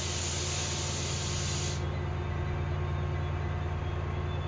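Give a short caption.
Class 68 diesel-electric locomotive's Caterpillar V16 engine running steadily as the train stands.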